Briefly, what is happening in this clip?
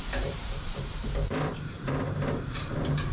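Oat pancakes frying in coconut oil in a pancake pan, with a steady sizzle. A metal utensil taps and scrapes against the pan several times as the pancakes are loosened and turned.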